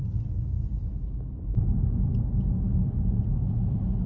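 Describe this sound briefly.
Steady low rumble of a moving car heard from inside the cabin: engine and road noise while driving.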